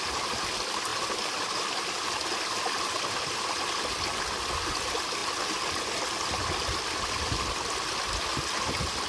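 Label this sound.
stream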